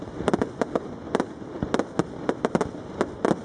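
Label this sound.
fireworks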